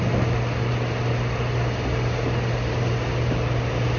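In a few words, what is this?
machine hum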